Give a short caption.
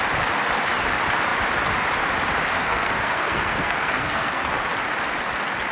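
A large audience applauding.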